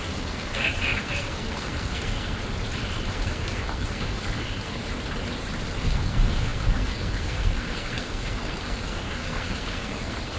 樹蛙亭, 埔里鎮桃米里 - After the thunderstorm
Frogs chirping, After the thunderstorm, Insects sounds, Dogs barking